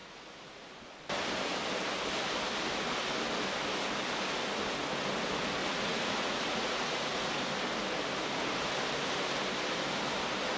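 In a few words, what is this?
heavy rain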